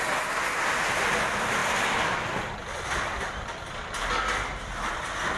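Crowd commotion, many voices shouting at once in waves, over the engine of a Toyota HiAce microbus driving off through the crowd.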